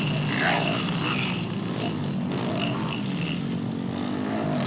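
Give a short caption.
Small pit-bike engines revving up and easing off again and again, their pitch rising and falling as the bikes ride the dirt track.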